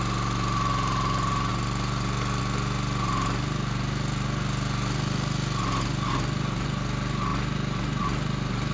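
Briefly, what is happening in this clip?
Small engine running steadily to drive the Kranman log loader's hydraulic crane.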